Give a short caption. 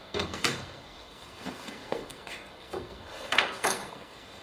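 A house door being opened and shut: a few sharp knocks and rattles with pauses between, and steps on a tiled floor.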